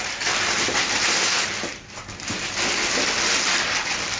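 Clear plastic packaging bags crinkling and rustling as foam goalie arm guards are pulled out of them, in two spells with a brief lull about two seconds in.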